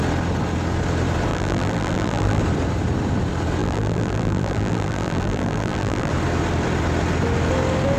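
Motorcycle running steadily on the road, a constant low engine hum under road noise. Near the end a short faint tone steps up in pitch.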